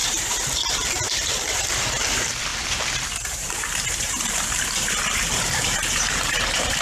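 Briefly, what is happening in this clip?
Water trickling and splashing steadily into a small garden pond, with many small drips through it.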